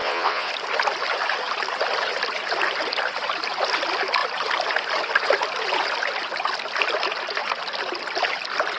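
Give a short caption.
Steady running water, like a trickling stream.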